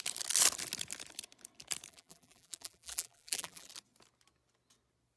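Foil trading-card pack wrapper being torn and crinkled for about a second, then lighter scattered crinkles and clicks as the hockey cards are handled, dying away about three and a half seconds in.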